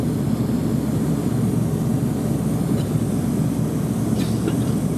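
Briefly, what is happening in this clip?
Cabin noise of a De Havilland Canada Dash 8 turboprop airliner on final descent: a steady drone of engines and propellers.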